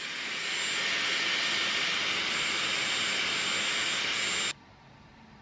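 Dyson Airwrap hair styler running with its curling barrel, a steady rush of blown air with a faint high whine as the airflow wraps a section of hair around the barrel. The sound cuts off suddenly about three-quarters of the way through.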